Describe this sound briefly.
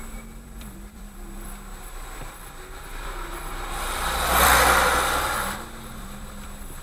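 Car engine idling at a standstill, heard from inside the cabin as a steady low hum.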